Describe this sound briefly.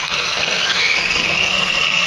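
RC crawler on RC4WD EVO Predator tracks, its electric motor and gearbox whining in short throttle bursts, the pitch rising and falling with each, with a few brief pauses.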